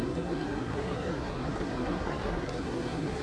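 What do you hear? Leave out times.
Ducati Monster 1200's V-twin engine under way, its revs rising and falling repeatedly as the rider accelerates and backs off through the gears. Heavy wind rush on the microphone runs under the engine.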